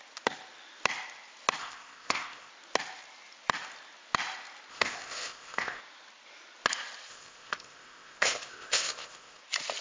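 Bushcraft knife being batoned through a piece of dry wood with a wooden baton: sharp wooden knocks on the knife's spine, about one and a half a second. The piece splits in two near the end.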